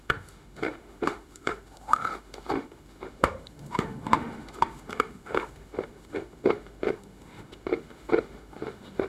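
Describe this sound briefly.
Wet chalk being bitten and chewed.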